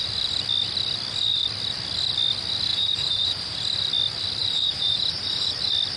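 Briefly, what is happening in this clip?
Crickets chirping in a chorus: a steady high trill with a regular, unbroken string of chirps.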